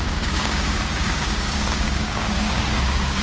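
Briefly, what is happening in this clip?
Heavy rain falling on a city street.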